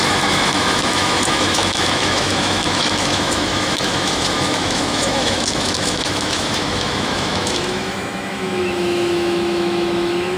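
Tyres rolling slowly over gritty asphalt: a crackling hiss with scattered small clicks. It drops away about seven and a half seconds in, and a steady hum sounds for about two seconds near the end.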